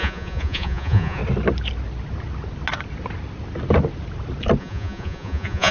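Clicks and knocks of a knife and fork and hands on a plastic chopping board while a bread roll is filled, about six in all at irregular spacing, the loudest two sharp. A low steady rumble underneath fades out a little before halfway.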